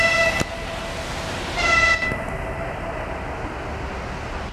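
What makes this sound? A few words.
electric train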